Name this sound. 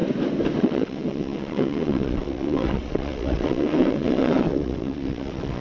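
wind noise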